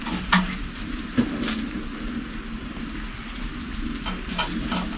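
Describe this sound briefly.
Glass canning jars set down and shifted on a wooden board.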